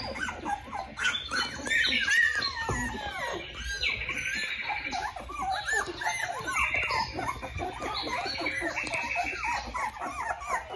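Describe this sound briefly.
A litter of Australian Shepherd puppies whining and squeaking together, many short rising-and-falling cries overlapping throughout.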